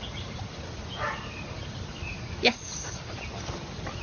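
Outdoor background with a low steady rumble and faint, short bird chirps scattered throughout. A single short, loud spoken word comes about two-thirds of the way in.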